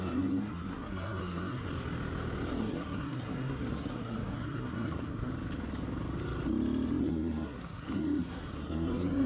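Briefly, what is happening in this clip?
Off-road dirt bike engine heard on board, running continuously and swelling and easing in pitch and level as the throttle is worked.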